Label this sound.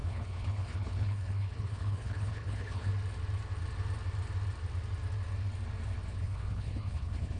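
car engine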